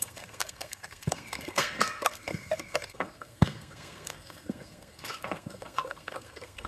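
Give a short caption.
Hands handling raw whole chickens on wooden chopping blocks and a metal tray.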